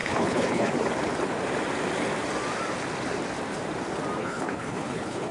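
Storm-driven waves washing and breaking on open water, a steady rushing noise, with wind buffeting the microphone. The sound drops out for an instant at the very start.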